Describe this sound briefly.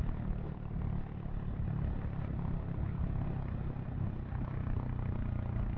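Yamaha XSR155's single-cylinder four-stroke engine running under way, with heavy wind rush on a helmet-mounted camera.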